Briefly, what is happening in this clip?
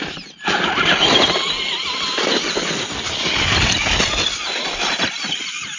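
Traxxas Stampede 2WD RC truck's electric motor and gear drivetrain whining in uneven revs as its tyres churn through snow.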